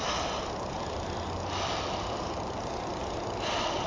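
A person breathing out softly close to the microphone, three faint breaths about two seconds apart.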